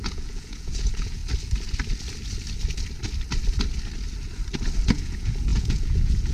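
A Trek Slash 8 mountain bike ridden down a rough, muddy trail: tyres rumbling over the ground, with frequent sharp clicks and knocks of the chain and frame rattling over bumps.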